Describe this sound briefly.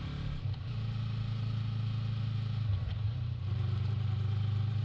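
Yamaha R3's 321 cc parallel-twin engine running while riding.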